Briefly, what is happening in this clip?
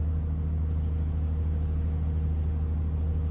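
Engine and road noise heard from inside an Alexander Dennis Enviro400 double-decker bus cruising at a steady speed. It is a loud, constant low drone with no change in pitch.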